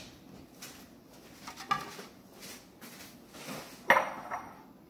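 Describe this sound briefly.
Dishes and utensils being handled on a kitchen counter.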